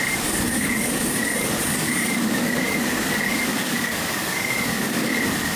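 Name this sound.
cricket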